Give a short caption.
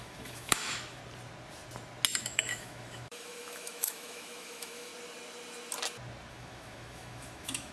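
Hacksaw cutting through thin-walled steel tube held in a bench vise.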